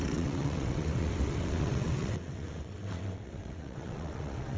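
Town street traffic noise: a steady rumble of passing vehicles that eases a little about two and a half seconds in and builds again near the end.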